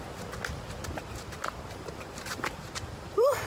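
Feet landing during jumping jacks: a sharp slap about once a second. A brief voice-like sound comes near the end.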